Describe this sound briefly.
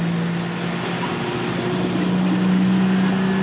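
A pro stock pulling tractor's turbocharged diesel engine running flat out through a pull. Its pitch holds steady under the sled's load with small wavers, sags and recovers late in the pull.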